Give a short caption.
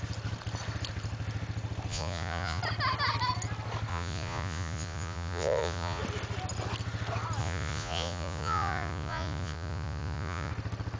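German Shepherds play-fighting, giving short high whines and yelps now and then over a steady low hum.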